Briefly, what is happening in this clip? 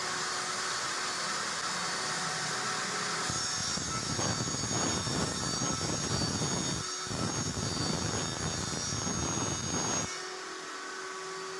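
Table saw running.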